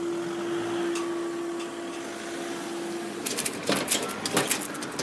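Level crossing barrier mechanism humming steadily as the barrier booms rise, the hum cutting off a little under three and a half seconds in as the barriers reach the raised position. It is followed by a run of irregular sharp clicks and knocks.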